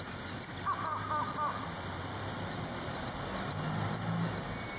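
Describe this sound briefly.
Small birds chirping in quick runs of short, high notes over a steady outdoor hum.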